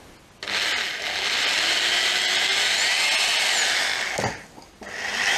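Power drill running against the metal outer skin of the differential's old pinion oil seal, to make a hole for a screw that the seal will be levered out by. It starts about half a second in with a rising whine, stops briefly with a click past halfway, then runs again.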